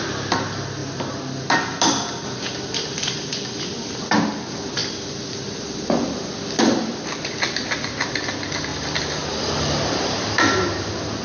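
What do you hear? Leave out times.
Teppanyaki chef's utensils striking the steel griddle: about eight sharp, irregular clanks and taps, some with a short ring after them, over a steady background hiss.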